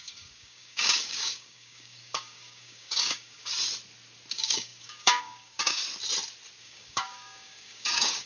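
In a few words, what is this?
shovel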